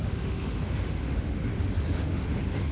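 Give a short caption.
Norfolk Southern mixed freight train's cars (tank cars, covered hoppers, gondolas) rolling past close by: a steady, loud rumble of steel wheels on the rails.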